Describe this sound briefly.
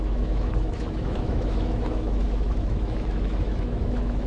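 Fishing boat's engine running steadily: a continuous low rumble with a hum, with a few faint knocks.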